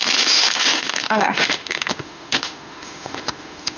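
Foil blind-bag packet crinkling and tearing as it is opened for about the first two seconds, then a few small clicks with the rest quiet.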